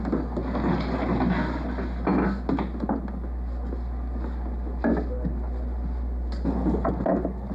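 Scattered knocks and clunks, the loudest about seven seconds in, over a steady low hum.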